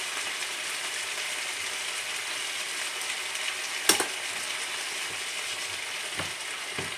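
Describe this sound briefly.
Broccoli, carrots and onion sizzling steadily in a frying pan as they are stirred with a wooden spoon.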